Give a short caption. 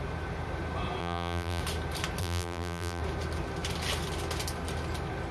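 Plastic-wrapped items rustling and clicking as they are handled and lifted out of a cardboard shipping box, over a steady low hum.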